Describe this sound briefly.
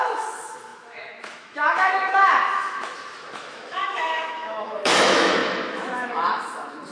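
Mostly voices: people talking in a large echoing hall, the words too unclear to make out, with a few noisier, rougher stretches between them.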